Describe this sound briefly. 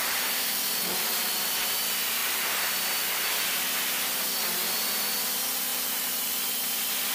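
Hexacopter motors and propellers droning steadily in flight, as picked up by the onboard camera. Their pitch dips and recovers now and then as the throttle changes, with a faint high whine underneath.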